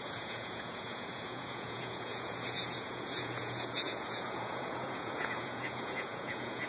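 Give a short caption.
Insects calling at night.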